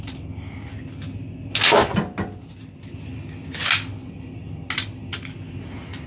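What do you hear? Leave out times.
Beyblade Burst spinning tops in a plastic stadium: scattered sharp clicks and knocks of tops hitting the stadium and each other.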